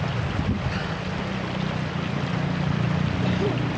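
Steady rushing of river water, with a continuous low rumble underneath.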